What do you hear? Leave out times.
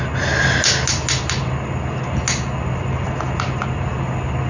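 Scattered sharp clicks and taps over a low steady hum.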